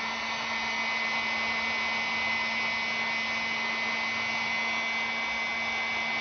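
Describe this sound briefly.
Electric heat gun running steadily on its heat setting, its fan blowing with a low hum and a high whine, as it shrinks heat-shrink butt connectors on the stator wires.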